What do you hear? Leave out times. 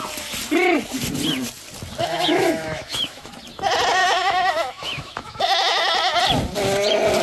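A flock of sheep bleating, with many wavering calls, some overlapping, from several animals in turn.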